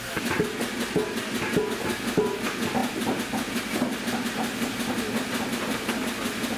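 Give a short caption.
Industrial post-bed sewing machine stitching a leather boot upper.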